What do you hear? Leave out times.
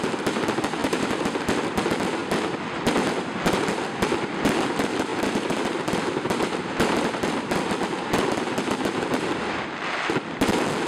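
A 256-shot 20 mm salute firework cake (a 'tommy gun') firing.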